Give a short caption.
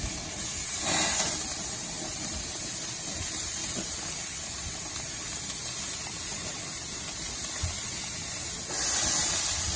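Steaks, ground-meat patties and chicken legs sizzling on a gas barbecue grill.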